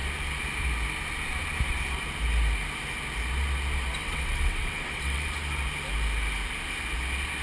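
Wind buffeting a helmet-mounted camera's microphone: a low, uneven rumble that swells and fades in gusts.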